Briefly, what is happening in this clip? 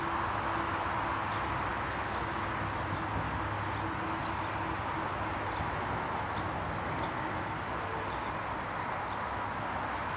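Steady outdoor background noise with a low hum underneath and faint bird chirps now and then.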